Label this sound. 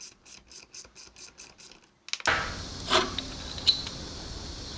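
ratchet wrench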